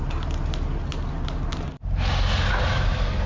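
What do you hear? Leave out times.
Burning charcoal crackling in a clay bucket stove, with scattered sharp snaps over a low steady hum.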